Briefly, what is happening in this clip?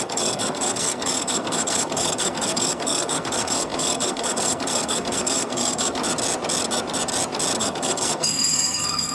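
Desk printer clattering steadily with a fast, even run of strikes as it feeds fanfold paper.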